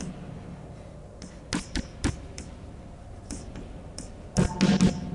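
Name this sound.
chalk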